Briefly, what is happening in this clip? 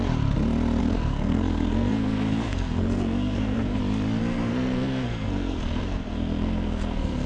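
KTM EXC 450 enduro motorcycle's single-cylinder four-stroke engine running under the rider, revving up and down with the throttle over rough trail.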